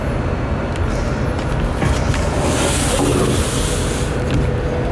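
Handling noise as the camera is moved and set down: a light click, a short rustling hiss, then a sharper knock near the end, over a steady low room hum.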